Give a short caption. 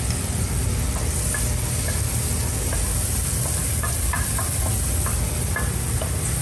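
Butter melting in a nonstick frying pan over a gas flame, pushed around with a wooden spatula: scattered light ticks and clicks with a faint sizzle, over a steady low rumble.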